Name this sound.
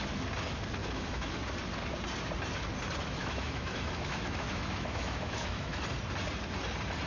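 freight train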